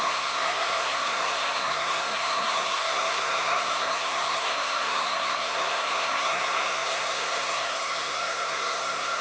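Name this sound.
hair dryer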